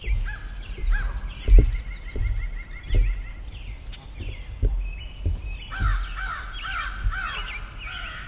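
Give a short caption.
Wild birds calling and chirping across a pond.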